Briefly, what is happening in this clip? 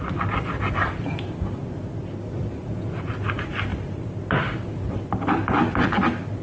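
Knife cutting and scraping at a raw whole chicken on a wooden cutting board.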